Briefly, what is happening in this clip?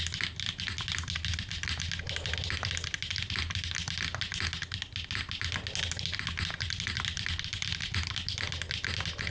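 Fast, continuous typing on mechanical keyboards with linear switches.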